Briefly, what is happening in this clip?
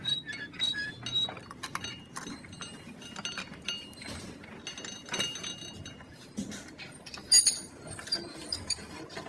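Wooden hand-operated mechanism striking china plates: a run of clinks and ringing chinks of wood and cutlery on porcelain, with a few sharp loud strikes.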